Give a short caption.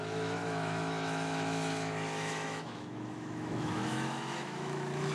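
Mud truck's engine running hard at high revs as it churns through a mud pit, its pitch mostly held high and steady.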